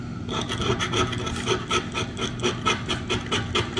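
Plastic scratcher coin scraping the coating off a scratch-off lottery ticket in quick, faint, repeated strokes, several a second, starting about half a second in, to uncover the prize amount under a matched number.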